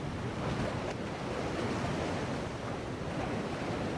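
Rough sea surf breaking over rocks and washing back: a steady, unbroken rush of waves.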